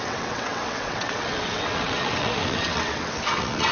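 Steady outdoor background noise of a city street, with a faint high thin whine running through it and a few light clicks.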